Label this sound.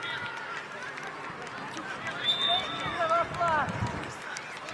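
voices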